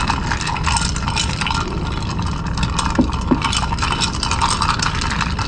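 Long bar spoon stirring ice cubes in a glass mixing beaker: a steady run of quick clinks and rattles as the ice knocks against the glass, going on without a break.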